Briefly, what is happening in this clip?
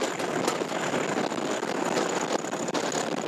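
English Electric Class 37 diesel locomotive D6700 working under power, heard from the coach just behind it: a steady engine note with a thin high whistle, typical of a Class 37's turbocharger, that slowly drops in pitch.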